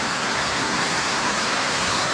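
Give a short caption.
Waterfall: water cascading in thin streams down a rock face, a steady rushing hiss with no breaks.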